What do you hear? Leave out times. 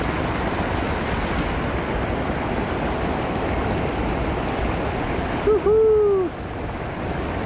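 Loud, steady rushing of whitewater pouring over a low weir.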